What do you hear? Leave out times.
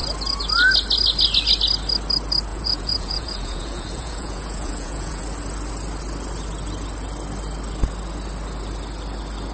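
Cicadas: a steady, high-pitched insect drone.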